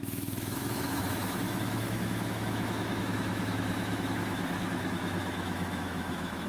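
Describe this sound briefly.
Darjeeling Himalayan Railway's NDM6 diesel-hydraulic locomotive No. 600 running slowly, its engine a steady throb.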